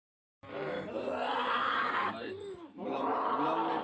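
A person undergoing ruqyah gives loud, drawn-out groaning cries: two long ones, the first starting about half a second in and the second just before the end.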